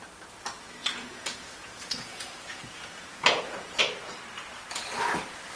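Scattered light clicks and taps of a soldering iron, solder spool and locking pliers being handled on a granite countertop. Two sharper knocks come about three and a half and four seconds in, and a brief rustle about five seconds in.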